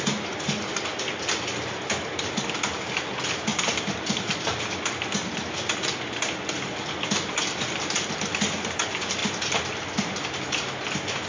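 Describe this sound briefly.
Several computer keyboards being typed on at once: a fast, unbroken clatter of key clicks.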